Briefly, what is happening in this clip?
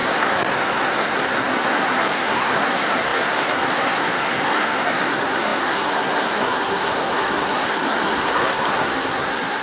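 Mountain stream and a small waterfall rushing: a steady, even noise of falling and running water.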